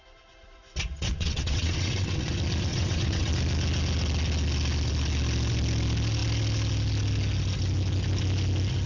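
Twin 870 hp Mercury Racing engines of a Fountain 38 Lightning powerboat starting: about a second in they catch with a sudden, very loud bark, then settle into a loud, deep idle.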